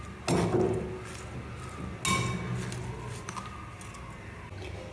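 A spoon stirring food in a glass mixing bowl and striking the glass: two sharp ringing clinks, about half a second and about two and a quarter seconds in, the second the louder, then a fainter tick.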